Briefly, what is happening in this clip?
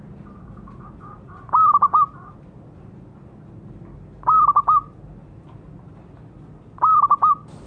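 Zebra dove (perkutut) calling.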